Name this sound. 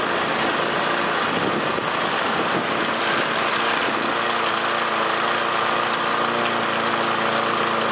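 lawn mower engine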